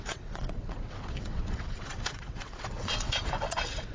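Metal camping cook pot and lid clinking and rattling as the nested cook set is handled and opened, with a cluster of clinks about two and a half seconds in. Steady wind buffets the microphone underneath.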